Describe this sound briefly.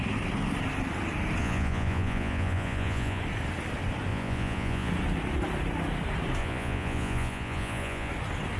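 Busy city street traffic: auto-rickshaws and cars passing over a steady low rumble.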